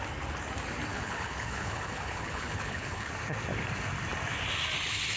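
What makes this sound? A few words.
fountain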